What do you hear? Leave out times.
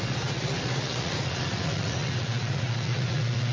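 Metrolink push-pull commuter train passing close by: bilevel passenger cars rolling past over a loud, steady low drone from the diesel locomotive.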